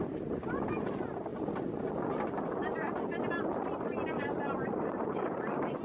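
Safari ride truck running along the rough track: a steady rumble of engine and road noise, with indistinct voices over it from about two and a half seconds in.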